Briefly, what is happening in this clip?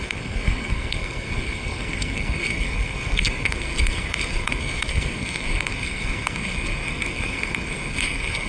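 Muddy creek in flood rushing past its banks, a faint steady hiss of fast water. A low wind rumble sits on the microphone, with scattered sharp ticks throughout.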